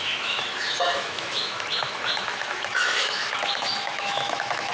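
A wire whisk beating lentil-and-egg batter in a plastic bowl, with quick clicks and taps of the wires against the bowl, several a second from about halfway through. Birds chirp repeatedly in the background.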